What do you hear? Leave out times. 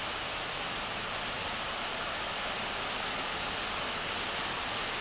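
Rain falling steadily: a loud, even hiss that holds without a break.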